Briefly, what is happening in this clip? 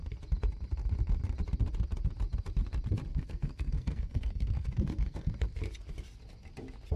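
Fingers tapping and scratching on a sturdy red plastic party plate held close to the microphone, a rapid stream of small clicks over a deep handling rumble.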